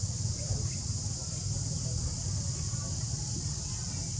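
Insects droning in a steady, high, continuous buzz that never lets up, over a steady low rumble.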